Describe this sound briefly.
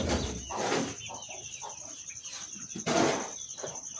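Aseel chickens clucking, with a few brief noisy strokes that fit wing flaps and a shovel scraping a concrete floor. A steady high-pitched tone sounds underneath.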